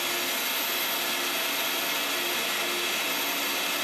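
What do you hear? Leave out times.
Vutek UV-curing flatbed printer running while printing onto rigid sheets: a steady machine whir with several constant high tones over a hiss.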